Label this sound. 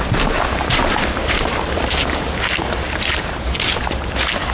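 footsteps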